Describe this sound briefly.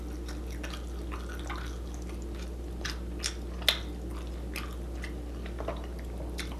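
Soft wet clicks and squishes of fingers picking through a bowl of sauce-covered chicken and seafood.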